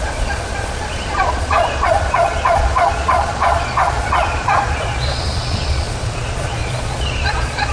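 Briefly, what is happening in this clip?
Wild turkeys gobbling and calling from the roost. Long runs of rapid, evenly spaced notes.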